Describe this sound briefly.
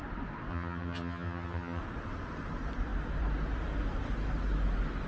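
Road traffic on a city street.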